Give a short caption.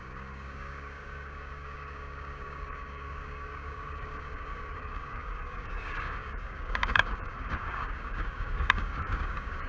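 Honda Silverwing 600 maxi-scooter's parallel-twin engine pulling away and picking up speed, heard from an onboard camera.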